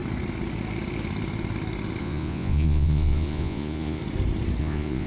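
Steady low mechanical hum like an idling engine, with a faint high steady whine over it; a low rumble swells briefly about two and a half seconds in.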